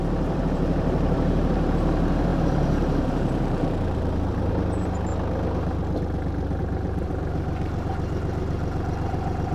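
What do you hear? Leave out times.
Kubota farm tractor's diesel engine running steadily as the tractor is driven across a tilled field.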